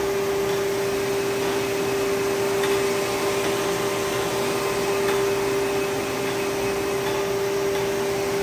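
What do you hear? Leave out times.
Océ Arizona flatbed printer running as it prints: a steady hum with one constant mid-pitched tone over an even whirring hiss.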